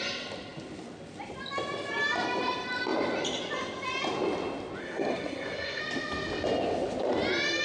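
Young women's voices shouting drawn-out, high-pitched calls, several overlapping; the loudest call comes near the end. A few short thuds fall between the calls.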